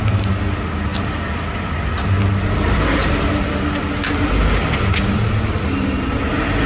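Footsteps on a concrete floor, sharp clicks about once a second, over a steady low rumble and hum of a large warehouse.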